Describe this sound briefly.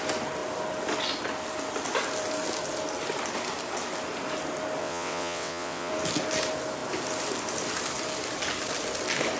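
Shark Navigator upright vacuum running over bare concrete. Its spinning brushroll crunches and clatters on scattered small debris in many irregular clicks as it sucks the debris up, over the steady noise and whine of the motor.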